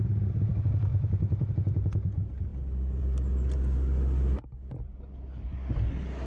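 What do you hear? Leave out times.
Sport motorcycle engine heard from the rider's seat, running steadily at road speed.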